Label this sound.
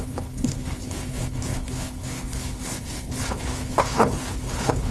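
bread knife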